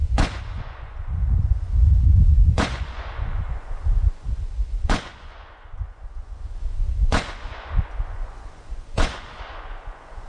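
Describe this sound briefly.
.22 LR pistol shots, ten single shots at a slow, steady pace, each with a short echo.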